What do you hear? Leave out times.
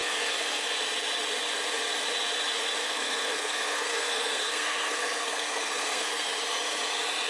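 Vacuum cleaner running through a homemade cyclone separator while it sucks up table-saw sawdust: a loud, steady rushing hiss over the motor's steady hum.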